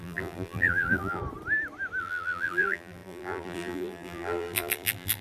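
A puppy whining in a high, wavering, trilling tone for about two seconds. Near the end there is a quick run of sharp clicks.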